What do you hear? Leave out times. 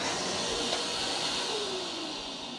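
A Hoover Power Max upright carpet cleaner runs steadily while it is pushed back and forth over a rug.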